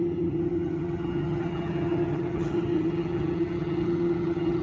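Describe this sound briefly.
Krone Big X 1100 self-propelled forage harvester chopping maize under load, its engine and chopper running with a loud, steady hum, joined by the Fendt 930 tractor pulling the silage wagon alongside.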